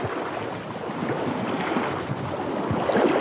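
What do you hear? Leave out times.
A person wading through a shallow, fast-flowing river in boots, each step splashing through the current over the steady rush of the water.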